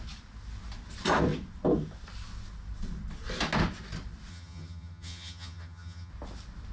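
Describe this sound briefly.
A series of knocks and clunks from things being handled, moved and set down in a garage workshop.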